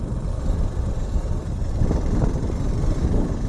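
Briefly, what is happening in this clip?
Motorcycle ridden over a rough, potholed dirt road: the engine runs under heavy wind noise on the microphone, with occasional knocks from the bumps.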